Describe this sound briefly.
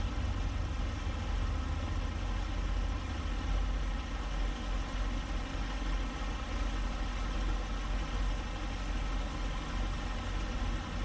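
Semi truck's diesel engine idling steadily, a deep even sound heard from inside the cab.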